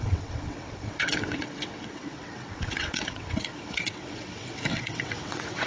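Prickly pear fruits dropping from a plastic bag into a steel bowl: a few sharp clinks and knocks against the metal, scattered over several seconds, the loudest a little past the middle.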